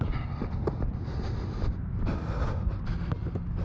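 Wilson NCAA Replica basketball bouncing on a hard outdoor court: a few separate sharp smacks, two close together near the start and one more near the end, over a steady low rumble.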